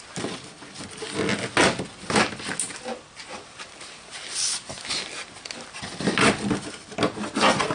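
Scattered clicks, knocks and scraping of a plastic inner-fender cover being worked loose and pulled out of a car's front wheel well.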